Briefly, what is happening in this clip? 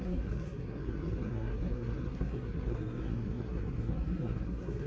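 Parked car idling with its air conditioning running: a steady low rumble under an even blower hiss.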